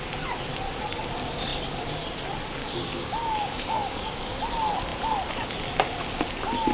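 Birds calling outdoors: a short arched call repeated every half second to second from about halfway through, often twice in quick succession, over faint high chirping, with a few soft clicks.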